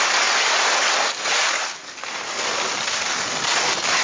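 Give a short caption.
Skis sliding downhill on snow, the edges hissing and scraping in surges that swell and ease with each turn, mixed with wind noise on the microphone.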